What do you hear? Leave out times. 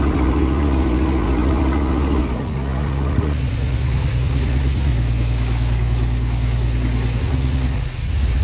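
Passenger boat's engine running steadily under way, with water rushing along the hull.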